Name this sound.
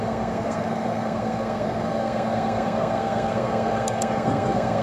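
mouse click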